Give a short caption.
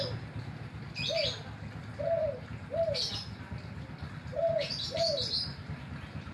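Spotted dove (Kelantan-type tekukur) cooing, repeating short phrases of two to four falling coo notes with brief pauses between phrases. Short, sharp high chirps from other birds are mixed in.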